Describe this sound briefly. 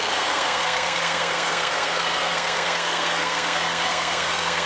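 John Deere diesel engine on a Kilby prune shaker harvester running steadily, a loud, continuous engine drone with little change in speed.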